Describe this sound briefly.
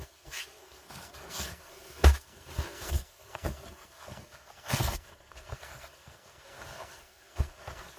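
Rustling and crinkling of a quilted mat and sleeping bag being handled and spread out over dry pine needles, with irregular soft bumps as the bedding is patted down and shifted.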